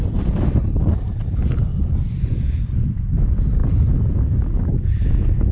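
Wind buffeting a camera microphone: a low rumble that rises and falls with the gusts.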